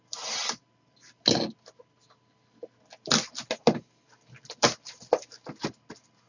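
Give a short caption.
Hands handling trading cards, a foil card pack and a cardboard card box.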